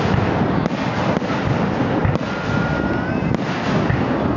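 Aerial fireworks shells bursting: about five sharp bangs, roughly a second apart, over a steady noisy rumble from the display.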